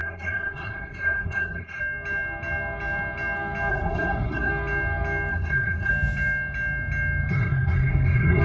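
Railway crossing bell ringing about twice a second while the crossing signals flash. From about two seconds in, an approaching CN freight train's horn sounds in long blasts for the crossing, over a low locomotive rumble that grows louder toward the end.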